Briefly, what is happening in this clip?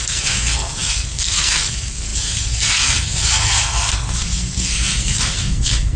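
Fringed white paper rustling and crinkling in irregular short bursts as it is handled and wound around a bamboo stick.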